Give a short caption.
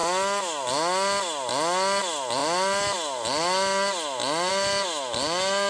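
Bosco 5880 two-stroke chainsaw with a 24-inch bar ripping lengthwise along a sengon log.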